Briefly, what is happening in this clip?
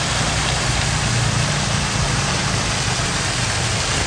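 A steady rushing noise, like water or rain, under the low hum of an engine running.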